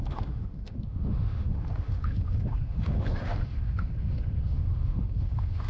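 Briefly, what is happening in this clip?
Wind buffeting the microphone in a steady low rumble, with water sloshing in brief rushes a few times, as from a small boat on the sea.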